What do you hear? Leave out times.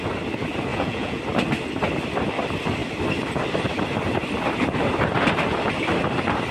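Passenger train running along the track, heard from a carriage window: a steady rumble of wheels on rail with many short clicks and clatters.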